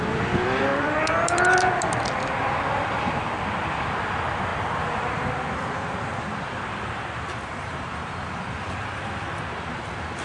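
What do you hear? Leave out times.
Steady low rumble of an idling engine.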